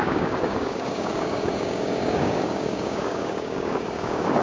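Motorcycle engine running steadily at an easy pace, a low even drone with little wind noise.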